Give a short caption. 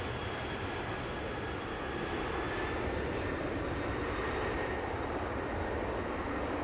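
Boeing 747's four turbofan engines running as the jumbo jet rolls away along the runway.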